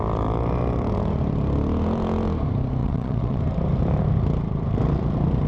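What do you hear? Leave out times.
Sport quad (ATV) engine running hard under the rider, revving up and falling back again and again through the straights and corners of a dirt track.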